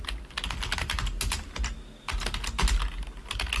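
Typing on a computer keyboard: quick, irregular key clicks, with a short pause about two seconds in.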